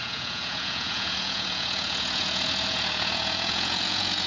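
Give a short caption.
Massey Ferguson tractor's diesel engine working hard under load as it strains to pull a heavily loaded trolley.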